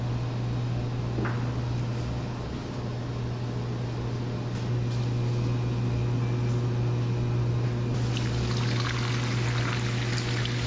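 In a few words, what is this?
pouring water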